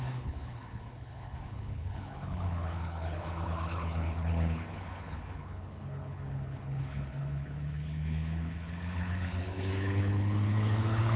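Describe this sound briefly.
Race car engines running on a circuit.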